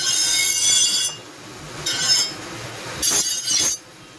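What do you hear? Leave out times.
Bench grinder wheel grinding the edge of a steel meat cleaver blank, with sparks. The steel is pressed to the wheel in repeated passes, so the grinding comes and goes in bursts.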